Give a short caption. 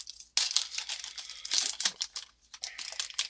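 Trading card pack wrapper being torn open and crinkled by hand: irregular crackling and ripping of the wrapper.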